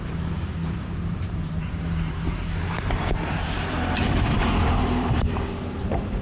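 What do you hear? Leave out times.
A steady low motor hum runs throughout.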